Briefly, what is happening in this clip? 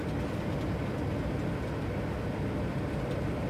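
Steady drone of a semi-truck's engine and tyre noise, heard inside the cab while cruising on the highway.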